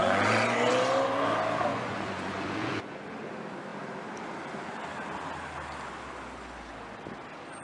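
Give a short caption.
Ferrari California's V8 accelerating away.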